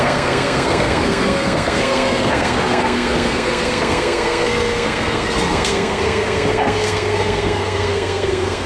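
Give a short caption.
Running sound of a 115 series 1000-subseries electric train with MT54 traction motors. The motor and gear whine falls slowly in pitch over a steady rumble, and a few sharp knocks come in between.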